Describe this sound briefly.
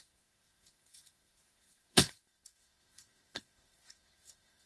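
A blade chopping into a fallen log.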